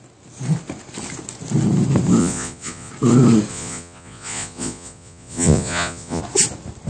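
Dogs playing together: a few short, low growly dog vocalizations about two and three seconds in, then several sharp taps and knocks from the scuffle near the end.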